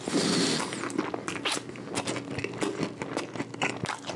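Close-miked chewing of crispy-coated baked chicken: a string of sharp, irregular crunches, after a short hiss lasting under a second at the start.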